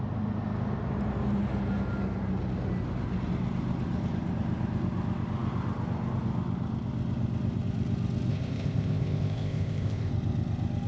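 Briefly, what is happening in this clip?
A Union Pacific freight train passing close by: several diesel locomotives run steadily with a deep engine drone, over the rumble of the rolling train.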